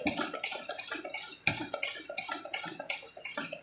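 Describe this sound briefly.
Wire whisk beating thick batter in a stainless steel bowl.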